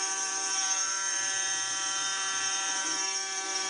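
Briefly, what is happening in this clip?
CNC milling spindle at 12,000 rpm driving a small end mill along the outline of an aluminium part. It makes a steady, loud, high whine built from many steady tones, with a bright band of cutting noise above it.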